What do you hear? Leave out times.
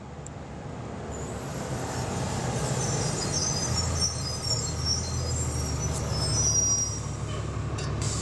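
A motor vehicle engine running steadily.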